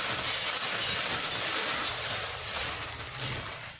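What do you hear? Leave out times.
Roasted puffed rice poured from a steel plate into a kadai of hot jaggery syrup.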